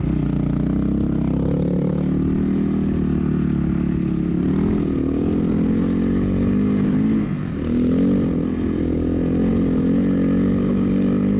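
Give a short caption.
Snowbike's dirt-bike engine running under load while riding up a snowy trail. Its pitch dips and climbs back several times as the throttle is eased and reapplied.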